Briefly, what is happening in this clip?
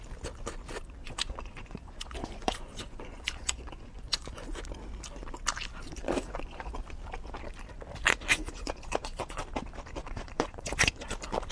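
A person eating with crisp, wet crunching and chewing, biting into and chewing a raw red bell pepper.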